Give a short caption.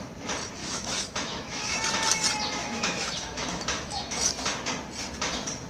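Kitchen knife sawing and scraping through the skin and flesh at a plucked duck's neck on a wooden chopping block, in short irregular strokes.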